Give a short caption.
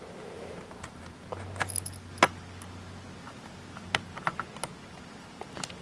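Small screwdriver driving screws through a metal mounting bracket into a hard drive: scattered light metallic clicks and scrapes.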